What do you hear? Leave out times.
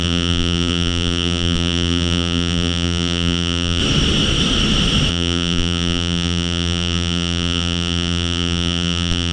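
A dense night chorus of frogs from rice paddies, a steady, even din that does not change, over a faint low rumble of background noise.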